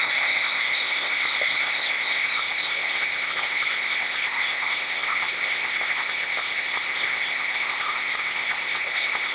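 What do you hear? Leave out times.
Creek water trickling and running, picked up by a trail camera's microphone.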